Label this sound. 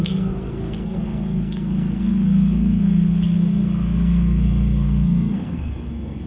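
vehicle engine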